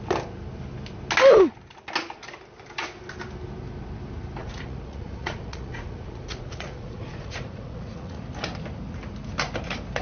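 A MacBook Pro screen slammed down onto a brick on concrete, with one loud crash about a second in, followed by scattered clicks and crackles of shattered screen glass being handled and peeled off.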